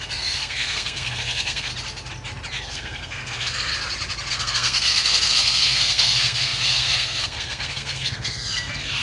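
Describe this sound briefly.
A flock of jungle babblers chattering.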